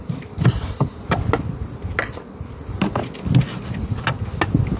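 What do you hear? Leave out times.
Honeybees buzzing over an open hive.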